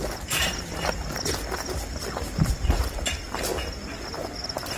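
Footsteps on a stony dirt path, an irregular run of short scuffs and crunches, over a steady high chirring of crickets.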